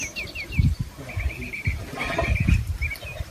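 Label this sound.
bird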